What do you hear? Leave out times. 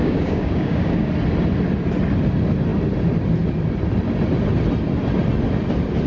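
Freight train cars, covered hoppers and boxcars, rolling past at close range.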